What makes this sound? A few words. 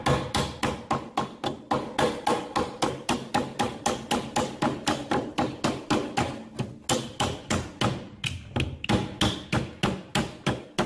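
hammer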